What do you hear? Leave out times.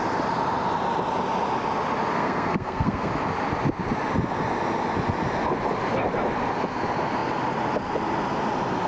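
Steady road and wind noise inside a moving car's cabin as it drives across a bridge in traffic.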